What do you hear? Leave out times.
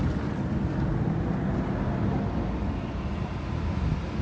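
Safari vehicle's engine running with a steady low rumble as the vehicle moves slowly.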